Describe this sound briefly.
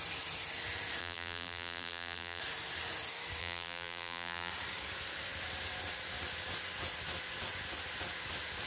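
Electric angle grinder running with a steady high whine, its abrasive disc grinding the surface of a steel claw hammer. The whine dips briefly in pitch a few times.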